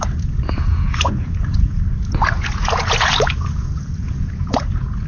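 Small, irregular water splashes and drips at the surface beside a boat, over a low steady rumble.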